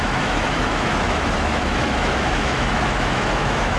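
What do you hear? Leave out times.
Steady engine rumble of construction machinery running, a constant hum with no distinct knocks or starts.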